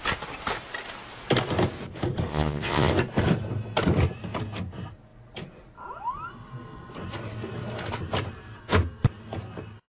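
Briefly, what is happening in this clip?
A VCR's tape mechanism clunking and clicking as a videotape loads and starts to play, with bursts of static hiss.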